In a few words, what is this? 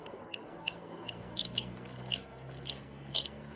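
bicycle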